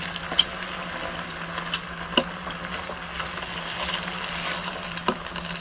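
Longganisa sausages sizzling gently in oil in a mini electric grill pan, with a few sharp clicks of a metal fork against the pan as they are turned.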